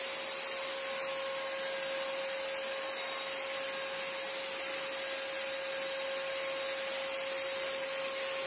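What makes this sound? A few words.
paint sprayer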